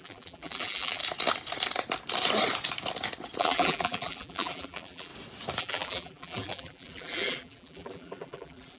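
Foil trading-card pack crinkling and tearing open by hand as the cards are pulled out. A run of crackles starts about half a second in, is loudest around three and a half seconds in, and fades near the end.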